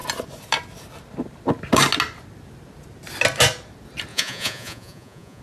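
Small metal Pokémon mini tin being prised open and its contents handled: a string of sharp metallic clicks and clanks, the loudest about two seconds in, with a short rattling cluster a little after three seconds.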